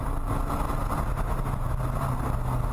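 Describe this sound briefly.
Porsche 944 Spec race car's four-cylinder engine running under load at track speed, heard from inside the cockpit. The engine note is steady with slow rises and falls in pitch as speed changes.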